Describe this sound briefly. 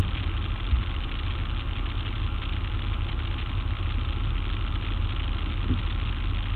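Street ambience: a steady low rumble of idling motor traffic.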